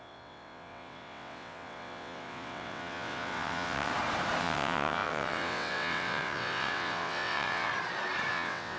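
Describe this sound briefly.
A ChS2T electric locomotive hauling a passenger train passes at speed.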